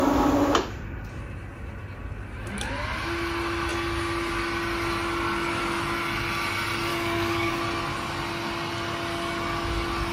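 Electric motor of a motorised sheer Roman blind: a hum that cuts off about half a second in, then a motor starting with a rising whine and settling into a steady hum as the sheer draws up.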